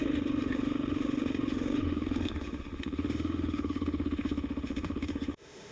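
Dirt bike engine running while riding, a steady pulsing note that eases off about two and a half seconds in and then picks up again. It cuts off suddenly near the end.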